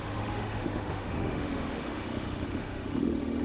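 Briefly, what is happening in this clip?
Two-stroke dirt bike engine of a 2023 Husqvarna TX300 running under way, revving up and down with the throttle.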